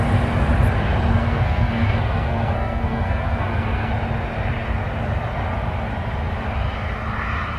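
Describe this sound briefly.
Twin-turbofan regional jet, an Embraer E-Jet with GE CF34 engines, at takeoff power on its takeoff roll: loud and steady.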